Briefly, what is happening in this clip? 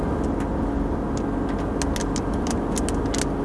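Car driving on a wet road, heard from inside the cabin: a steady low road and engine rumble with a constant hum.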